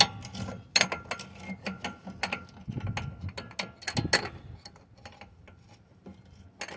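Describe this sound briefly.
Adjustable wrench clicking and clinking against a rusty tie rod end nut as it is turned loose and the wrench is reset on the nut again and again.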